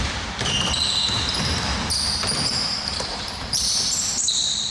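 Basketball being dribbled on a hardwood gym floor, a run of low thuds, with several short high squeaks from players' sneakers on the court.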